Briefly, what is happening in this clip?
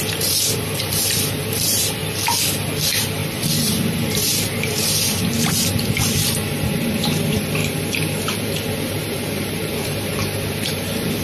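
A toothbrush scrubbing an African pygmy hedgehog's quills in a sink of shallow water.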